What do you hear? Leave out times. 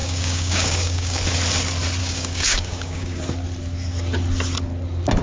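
Plastic grocery bags crinkling and rustling as they are lifted and handled.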